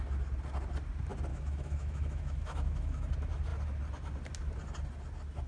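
Fine steel nib of a Wingsung 3008 piston fountain pen scratching faintly across Rhodia grid paper in quick, fast handwriting, a run of short pen strokes over a low steady hum.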